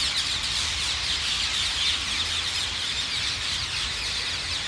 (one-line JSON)
{"title": "Garden of Remembrance, London Borough of Lewisham, London, UK - Intense Parakeet Roost: Hither Green Cemetery", "date": "2013-08-14 20:30:00", "description": "Thousands of Ring-necked Parakeets gather to roost in this line of poplar trees in Hither Green Cemetery. The sound is reminiscent of Hitchcock's 'The Birds'. They begin to fly in about an hour before sunset and keep up this intense conversation until they gradually quieten as night falls.", "latitude": "51.44", "longitude": "0.01", "altitude": "40", "timezone": "Europe/London"}